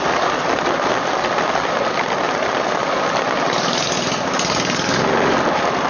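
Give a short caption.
Predator-powered minibike engine, a small single-cylinder four-stroke, running at speed on a woodland dirt trail, its pitch rising and falling with the throttle several times.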